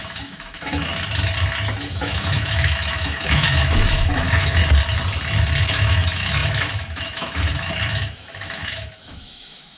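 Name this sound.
engine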